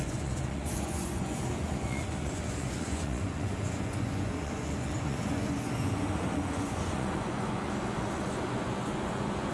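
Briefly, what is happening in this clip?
Hong Kong MTR M-Train electric metro car heard from inside.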